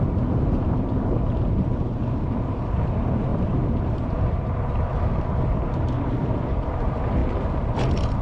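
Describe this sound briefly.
Wind rumbling on a GoPro microphone while riding an e-bike, with a faint steady whine and a few short clicks or rattles.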